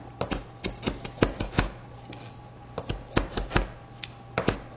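Chef's knife chopping fresh oregano on a wooden cutting board: quick, irregular knocks of the blade on the board in short runs, with brief pauses between them.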